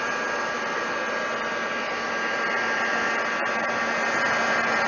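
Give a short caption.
A few light handling clicks.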